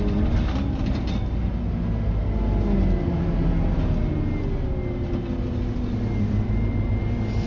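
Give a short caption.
Scania N230UD double-decker bus's diesel engine working hard, its pitch climbing and dropping several times as the bus speeds up and changes gear, heard inside the upper deck.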